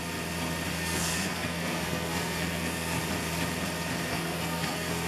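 Concrete pump's engine running steadily while it pushes concrete through the hose into the slab, a constant drone with a low hum.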